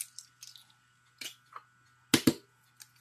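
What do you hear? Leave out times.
Eggs cracked one by one against a ceramic bowl.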